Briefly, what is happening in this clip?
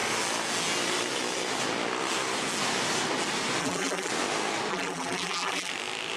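Several pit bike engines running and revving together as the bikes race around a dirt track, a loud, steady mix of engine noise.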